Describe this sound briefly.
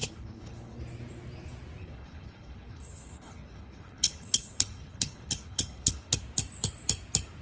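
Tent pegs being hammered into the ground with a peg hammer.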